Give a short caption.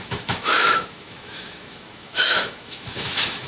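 A woman's heavy breathing from exertion during hard oblique plank crunches.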